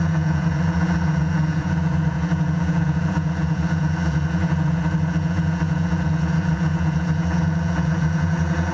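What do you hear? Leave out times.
QAV500 quadcopter's electric motors and propellers running steadily in flight, heard up close from the camera on its frame: a loud hum of several tones whose pitch drifts slightly as the throttle changes.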